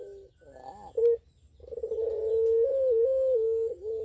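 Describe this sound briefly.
Caged puter pelung, a long-voiced strain of domestic Barbary (ringneck) dove, cooing over and over.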